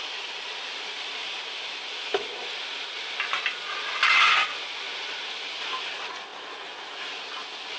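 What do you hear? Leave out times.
Diced vegetables sizzling steadily in hot oil in a stainless steel pot.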